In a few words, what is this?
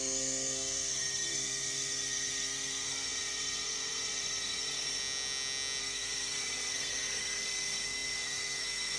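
milling machine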